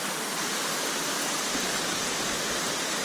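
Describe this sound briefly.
Whitewater rapids rushing steadily around a kayak as it runs them.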